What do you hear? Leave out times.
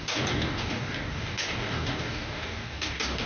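Damascus push dagger slashing and stabbing a hanging watermelon: sharp, wet cuts into the rind.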